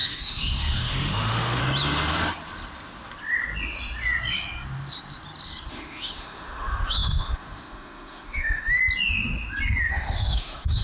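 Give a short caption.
Songbirds singing and chirping in short repeated phrases over faint background noise.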